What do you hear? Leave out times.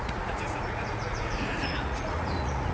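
Outdoor ambience.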